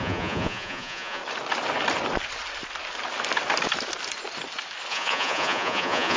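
Mountain bike descending rough ground: wind rushing over the microphone, then a stretch of rattling clicks from the bike, with a thump about two seconds in.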